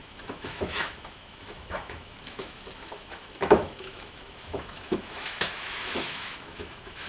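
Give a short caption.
A cardboard product box being opened and its contents handled by hand: irregular rustling and scraping with soft knocks.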